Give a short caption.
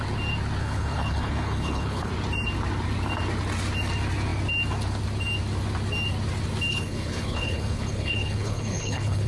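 A 5-ton dump truck reversing.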